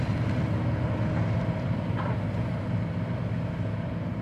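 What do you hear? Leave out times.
Hydraulic excavators' diesel engines running steadily under load, with scattered clanks of bucket and rock.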